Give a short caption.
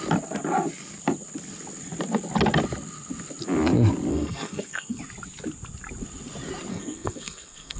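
Scattered knocks and clatters of fishing gear being handled in a kayak.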